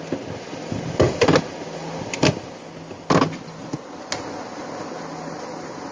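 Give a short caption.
Plastic storage box handled and set back onto a refrigerator shelf: about half a dozen short, sharp clicks and knocks of plastic against the shelf, spread out with quiet gaps between.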